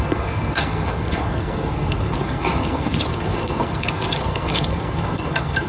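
Metal spoon clinking against a glass bowl while stirring and scooping wet grass jelly cubes. The sharpest clinks come near the start and about half a second in, followed by scattered lighter taps and small wet sounds.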